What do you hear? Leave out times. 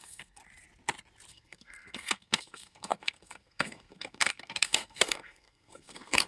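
Cardboard box and clear plastic blister packaging being opened and handled.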